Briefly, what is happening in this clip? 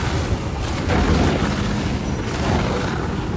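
Fire hose spraying water onto a smouldering pile of dumped trash: a rushing hiss that rises and falls.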